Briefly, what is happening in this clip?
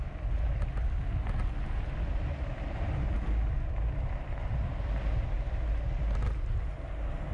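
Steady wind buffeting the microphone of a camera on a mountain bike at speed, over the rumble and hiss of knobby tyres rolling on gravel. A few sharp clicks and rattles from the bike come through.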